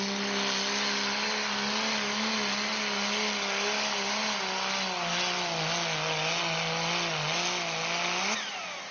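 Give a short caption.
Dodge Ram diesel pickup pulling a weight sled at full throttle, its engine under heavy load.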